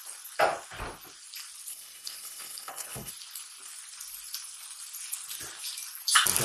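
Yakisoba noodles frying on an electric griddle with a steady sizzle, while metal spatulas scrape and tap against the hot plate a few times. Near the end the sizzle suddenly gets much louder as the spatulas work the noodles.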